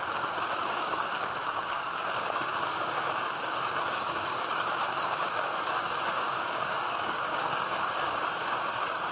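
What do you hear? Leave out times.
Water gushing steadily from a tubewell's outlet pipe into a concrete tank, a constant splashing rush.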